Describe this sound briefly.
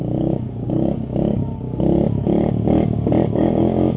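Kawasaki KLT 110 three-wheeler's small single-cylinder four-stroke engine running as it is ridden, revving up and down.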